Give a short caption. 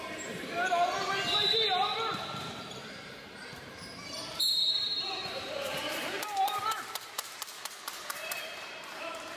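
Voices calling out across an echoing gym during a youth basketball game, with a basketball bouncing on the hardwood floor.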